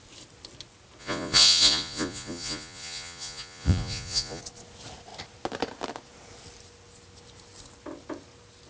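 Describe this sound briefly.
Handheld tubing cutter snipping through the air bag kit's air line.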